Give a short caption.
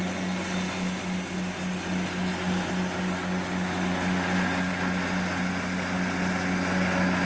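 Walker MD mower's Kubota D722 three-cylinder diesel running steadily under load, driving a front-mounted rotary broom sweeping wet pavement.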